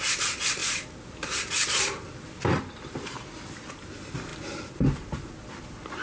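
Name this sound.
sandpaper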